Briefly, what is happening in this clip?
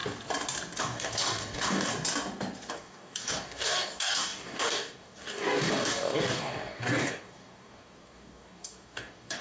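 Parts of an Alvin swing-arm lamp head and shade being handled and fitted together by hand: irregular clicks, knocks and rattles.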